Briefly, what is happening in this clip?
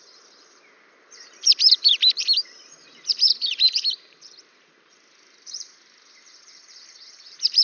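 Small songbirds chirping in quick high trills, in short groups with pauses between them.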